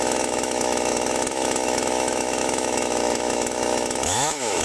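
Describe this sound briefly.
Chinese-built two-stroke chainsaw engine running at a steady speed.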